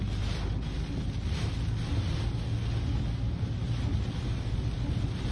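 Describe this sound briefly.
Heavy downpour beating on a moving car and its tyres running through standing water on the motorway, heard from inside the cabin: a steady noise with a deep rumble underneath.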